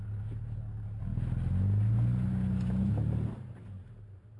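Toyota 80 Series LandCruiser's engine revving hard as it climbs a rock step. The revs rise about a second in and drop back after about three and a half seconds.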